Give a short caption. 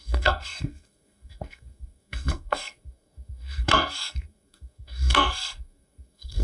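Kitchen knife slicing whole white button mushrooms on a wooden cutting board.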